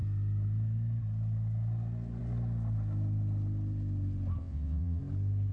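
Side-by-side UTV engine running steadily as the machine is driven slowly over gravel, its pitch shifting a little about halfway through and again near the end.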